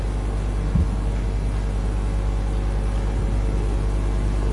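Steady low rumble and hum of a large hall's room tone picked up by the chamber's microphones, with a soft knock about half a second in.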